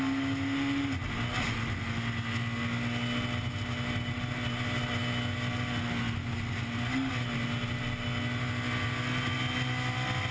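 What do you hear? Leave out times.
Peugeot 207 S2000 rally car at stage speed, heard from inside the cabin: its 2.0-litre four-cylinder engine runs hard at high revs.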